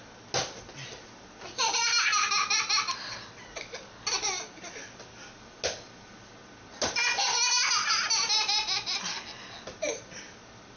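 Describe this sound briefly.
A baby laughing in three hearty bouts of rapid, hiccuping belly laughs, each set off shortly after a sharp click.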